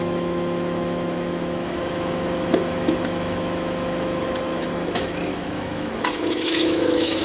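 Hydraulic press pump humming steadily, with a few light knocks as a combat helmet is set on the lower plate. About two-thirds of the way in, a louder crackling hiss begins as the press bears down and the helmet's shell starts to crack under the load.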